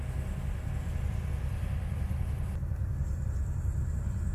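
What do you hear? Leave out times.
Boat engine running steadily, a low rumble with a faint hum above it.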